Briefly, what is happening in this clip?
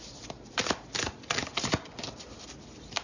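A deck of oracle cards being shuffled by hand: quick, irregular card slaps and flicks in two short runs, with brief pauses between.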